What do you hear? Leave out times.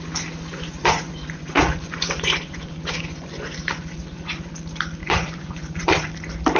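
A wooden spatula stirring a thick, wet vegetable mixture of peas, carrots and crushed tomato in a kadai.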